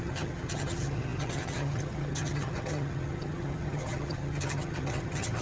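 Black marker writing a few words on paper in short, irregular strokes, over a faint steady low hum.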